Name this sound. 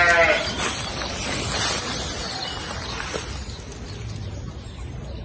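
bleat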